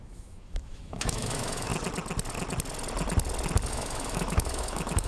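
A hand-held model single-cylinder four-stroke hit-and-miss petrol engine is flicked over by its flywheel and catches a little over a second in. It then runs with a fast, steady mechanical clatter, with louder pops here and there when the cylinder fires; a hit-and-miss engine fires only every fifth or sixth turn at tick-over and freewheels between firings.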